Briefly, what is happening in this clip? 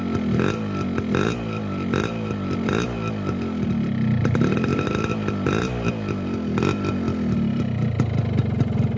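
Two-stroke motorcycle engine running from a cold start on a rich oil mix of 10 ml of two-stroke oil per litre of petrol, heard at the exhaust.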